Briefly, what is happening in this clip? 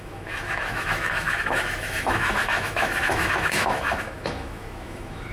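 Hand-pumped plunger milk frother frothing milk.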